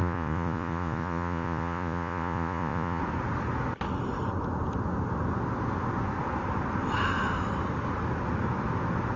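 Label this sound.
ambient noise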